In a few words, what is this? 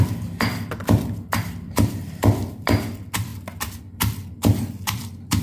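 mortar and pestle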